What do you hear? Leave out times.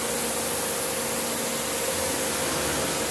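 Pressure washer wand spraying a high-pressure water jet onto a soapy, wet rug: a steady hiss, with a faint steady hum underneath.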